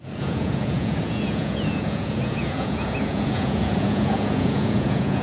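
Steady engine and road noise of a Pertamina fuel tanker truck on the road, a low even drone, with a few faint high chirps about one and a half seconds in.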